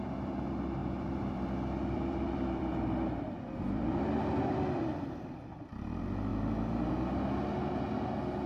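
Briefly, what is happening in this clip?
JCB backhoe loader's diesel engine running hard.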